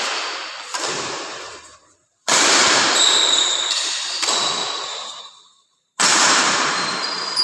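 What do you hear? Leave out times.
Badminton rally.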